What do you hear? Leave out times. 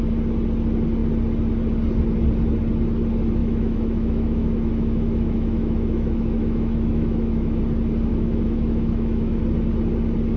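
Heavy truck's diesel engine idling steadily, with a constant low hum, heard from inside the cab.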